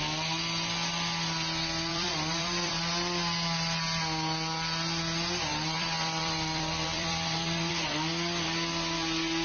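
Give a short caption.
Chainsaw running at high revs under load, its pitch dipping and recovering again and again as it works the wood.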